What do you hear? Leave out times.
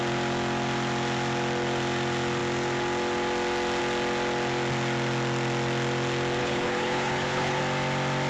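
Pickup truck engine running hard and steady at high revs as the truck churns through a mud pit.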